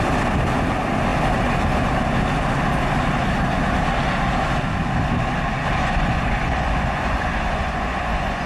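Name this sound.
freight train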